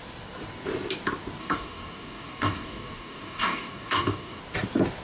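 About ten light, irregular clicks and taps of small modelling tools and a bottle being handled on a workbench while decal-softening solution is applied.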